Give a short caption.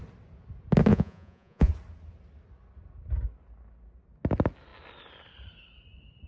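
Daytime fireworks.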